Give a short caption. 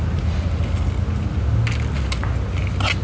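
Dry, dead succulent leaves being plucked off by hand: scattered crisp crackles and small snaps at irregular intervals, over a steady low hum.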